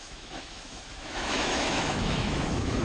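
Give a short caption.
Snowboard riding down a groomed run.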